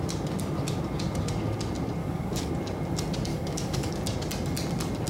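A Chihuahua's claws ticking faintly and irregularly on a wooden floor as it walks and trots about, the ticks thickest in the second half. A short, slightly louder soft sound comes near the end.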